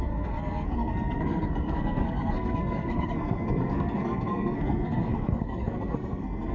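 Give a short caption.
Electric train running along the track, heard from on board.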